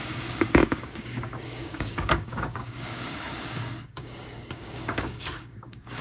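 Paper pages of a coloring book being turned and handled by hand: a steady rustling, broken by several sharp crackles.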